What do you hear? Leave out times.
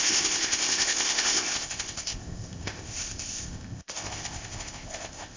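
Plastic bags crinkling and rustling as they are handled, with many small scattered crackles.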